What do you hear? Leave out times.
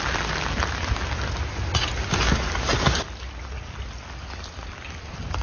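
Steady rain.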